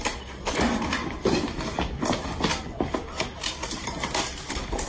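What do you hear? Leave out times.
Scattered clinks and knocks of metal kitchen utensils and cookware, pots and pans being handled and stirred.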